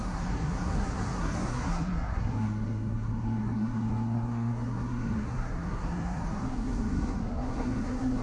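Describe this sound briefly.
A race car's engine heard from inside the cockpit, running hard under load. The pitch steps several times, at the gear changes, with the engine note loudest over road and wind noise.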